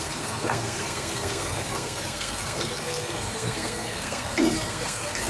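Kerala prawn roast masala with fried prawns sizzling steadily in a non-stick frying pan. A spatula knocks against the pan about half a second in and again near the end.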